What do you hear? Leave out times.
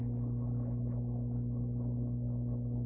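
Steady low electrical hum in the sound system, with faint scattered noises in the room and no speech.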